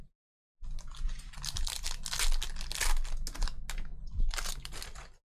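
Crinkling and crackling of a foil trading-card pack and the cards being handled close to the microphone, a dense run of small clicks and rustles that cuts off suddenly about five seconds in.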